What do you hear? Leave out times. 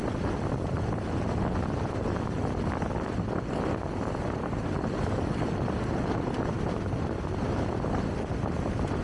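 Steady rush of wind buffeting the microphone on a moving motorcycle, mixed with the motorcycle's road and running noise.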